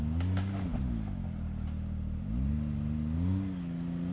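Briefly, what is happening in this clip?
A side-by-side UTV's engine revving up and falling back again and again as it is throttled over rocks, with a few sharp knocks.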